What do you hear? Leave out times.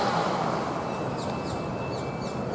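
Boeing 787-9 jet engines at takeoff thrust.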